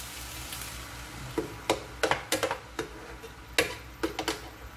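Vegetables sizzling in a frying pan as water is added, then a metal spoon stirring and clinking against the pan in a run of sharp knocks.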